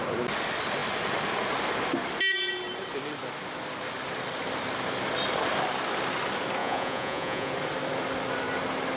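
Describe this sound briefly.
A convoy of cars and SUVs driving by slowly on a dirt track, with continuous engine and tyre noise.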